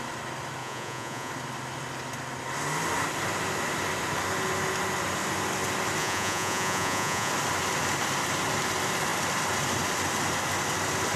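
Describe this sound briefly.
Truck-mounted rotary snow blower working a snowbank: its engine runs steadily.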